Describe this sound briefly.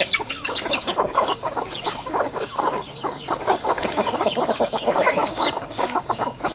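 A flock of chickens clucking continuously and overlapping while feeding.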